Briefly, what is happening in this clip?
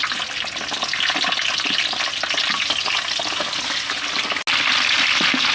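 Pieces of pig leg deep-frying in a wok of hot oil: a dense, steady crackling sizzle.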